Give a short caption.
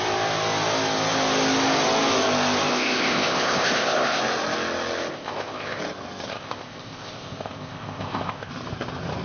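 Loud drag-racing car engines revving hard, rising and falling, with tyres spinning in burnouts, one of the cars supercharged. The sound changes abruptly several times between short clips of different cars.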